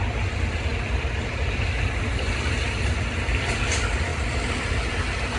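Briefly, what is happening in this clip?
Steady low rumble and hiss of background noise, even throughout, with no distinct calls or knocks standing out.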